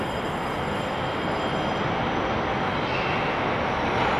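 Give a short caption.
Train pulling slowly into the station: a steady rumble that grows a little louder as it comes closer.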